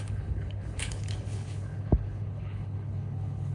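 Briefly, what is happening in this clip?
Corded electric drill boring through aluminium profile in two long runs. The motor's whine sags and recovers again and again as the bit bites. Later come a few sharp clicks over a low steady hum.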